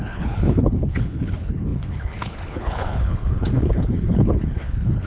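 Wind rumbling on the microphone of a body-worn camera on a small boat, with faint voices in the background and a few light knocks.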